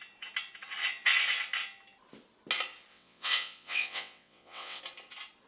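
Steel parts of a shop crane clinking and clanking irregularly as they are handled and fitted, with the loudest clanks about half a second in and again around two and a half to three and a half seconds in.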